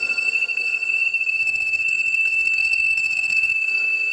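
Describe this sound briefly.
Metal lathe facing a cast indexing wheel under automatic feed.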